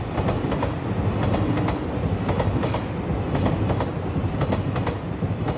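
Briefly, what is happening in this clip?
Limited express train passing close by at speed, its wheels clacking rhythmically over the rail joints.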